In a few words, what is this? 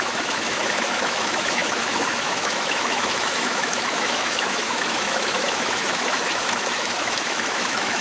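stream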